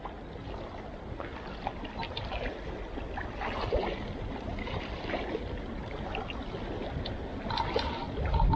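Water lapping and trickling, with scattered small clicks and a louder low rumble near the end.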